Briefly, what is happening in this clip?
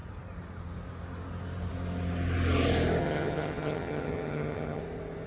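A motor vehicle passing by on the road.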